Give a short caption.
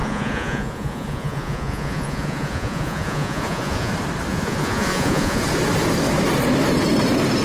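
Tram running along the track: a steady rumble of wheels on rails.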